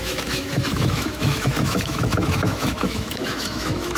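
Scattered light clicks, knocks and rustles of items being moved on a refrigerator shelf and a cardboard egg carton lid being lifted.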